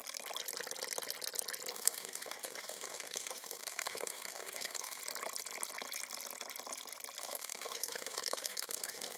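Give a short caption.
Coffee poured in a thin, steady stream into a full porcelain cup, the stream landing in the liquid with a continuous trickling splash.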